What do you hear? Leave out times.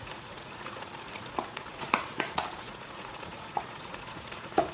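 Pot of chicken gravy sizzling steadily on the stove over high heat.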